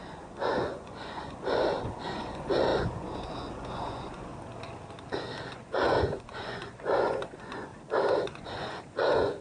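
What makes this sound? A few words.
breathing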